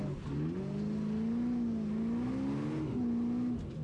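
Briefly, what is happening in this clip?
FJ40 buggy's engine heard from inside the vehicle, running steadily at a low drone.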